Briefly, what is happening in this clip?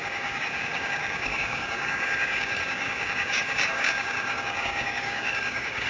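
HO scale model train running along its track, heard from a camera riding on it: a steady small-motor whine over the rumble of wheels on the rails.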